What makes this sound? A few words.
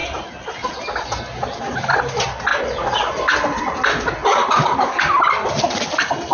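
turkey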